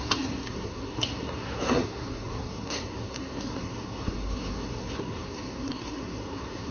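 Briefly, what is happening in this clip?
Close-miked wet mouth sounds of a person chewing soft fish.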